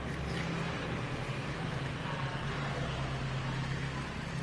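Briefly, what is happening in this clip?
A steady low rumble of motor traffic or a running engine, with a few faint light clicks.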